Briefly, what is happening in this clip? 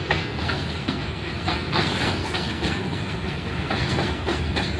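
Loaded ZBKH coal hopper wagons rolling past, their wheels clacking over the rail joints in a repeated clickety-clack over a steady rumble.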